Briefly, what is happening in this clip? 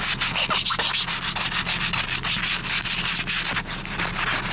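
Stiff plastic document sleeve scraped back and forth across an iced-over car windshield, a continuous rasping scrape made of many quick strokes as the ice is shaved off the glass.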